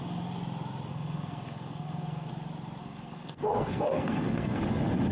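A low, steady engine hum, then, after a cut, a dog barks twice in quick succession over road noise from the moving bicycle.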